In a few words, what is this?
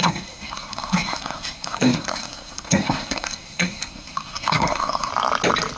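tapping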